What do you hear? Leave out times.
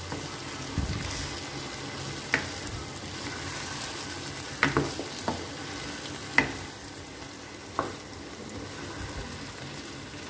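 Beef and freshly added chopped tomatoes sizzling as they fry in a nonstick karahi, frying down until the tomatoes soften.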